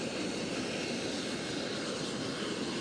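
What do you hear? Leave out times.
F-16AM fighter's Pratt & Whitney F100-220E turbofan running steadily on the ramp: a loud, even rushing noise with a faint high whine over it.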